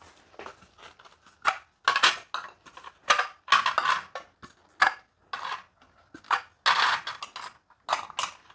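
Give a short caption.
Plastic bags crinkling and rustling in quick irregular bursts as fruit and snack packets are handled.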